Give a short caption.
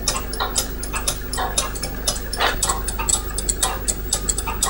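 Mechanical pocket watch ticking.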